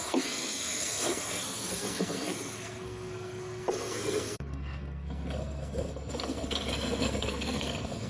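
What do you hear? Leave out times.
Vacuum cleaner running with a steady hiss as its metal wand sucks debris off the metal floor of a Lancaster bomber's rear gun turret, with a few sharp clicks of grit going up the nozzle.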